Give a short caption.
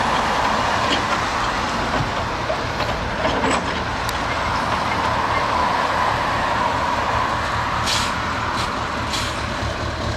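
Doosan 300 excavator's diesel engine working steadily while its bucket loads soil and stones into a Scania dump truck's steel body, with scattered knocks and clatter, over a steady rush of passing road traffic.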